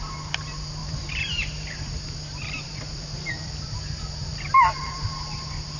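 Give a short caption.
Spotted deer (chital) giving sharp alarm calls.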